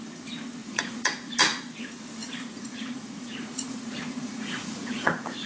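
A small ceramic bowl clinking and tapping against a glass jug as cinnamon powder is shaken out of it: a few sharp clinks about a second in, then lighter taps, over a steady low hum.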